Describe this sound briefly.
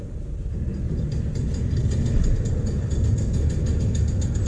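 Motorized garage door opener raising a sectional garage door.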